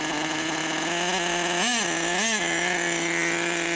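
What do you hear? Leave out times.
HPI Savage 25 radio-controlled truck's small nitro engine running at a steady low speed.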